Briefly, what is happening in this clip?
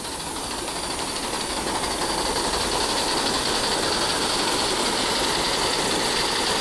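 Aster live-steam model Garratt locomotive and its coaches running on the rails: a steady rolling clatter of wheels on track with no clear beat.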